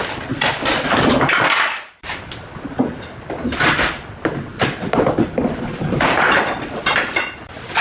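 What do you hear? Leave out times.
Wooden formwork being pried off the underside of a cast concrete tabletop with a steel pry bar: irregular knocks, scrapes and wooden boards clattering down.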